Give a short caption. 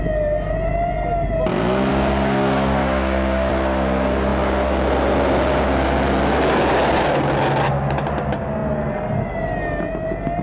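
Base warning siren for incoming indirect fire, sounding a fast rise-and-fall warble.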